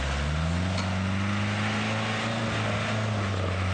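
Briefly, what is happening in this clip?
Land Rover engine revved hard as it climbs a steep muddy bank off-road.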